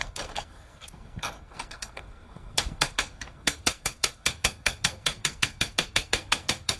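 Hot iron wagon-wheel tire clanking as it is set onto the wooden rim with tongs, then a hammer tapping it down in quick, even blows, about five a second, from about three seconds in.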